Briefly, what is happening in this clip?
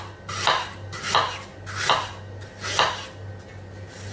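A kitchen knife dicing peeled apples on a wooden cutting board.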